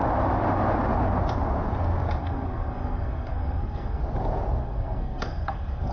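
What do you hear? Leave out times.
Small metal parts and tools clicking and tapping as hands work in a car's engine bay.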